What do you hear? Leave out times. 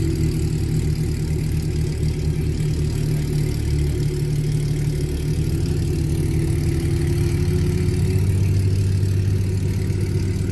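Ferrari 812 Superfast's naturally aspirated 6.5-litre V12 idling steadily through an iPE aftermarket exhaust.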